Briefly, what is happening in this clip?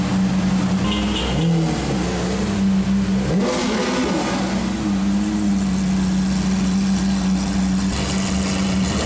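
Lamborghini Aventador SV's naturally aspirated 6.5-litre V12 through a Capristo aftermarket exhaust, running at low revs with a steady drone, with a few brief rises in pitch from blips of the throttle.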